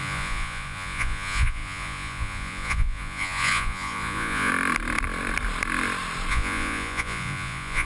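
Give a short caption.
Motocross dirt bike engine racing, revving up and falling back again and again as the rider accelerates and shifts through the turns, heard from a helmet-mounted camera with wind rushing over the microphone. Sharp knocks from the bike hitting bumps in the track break in now and then.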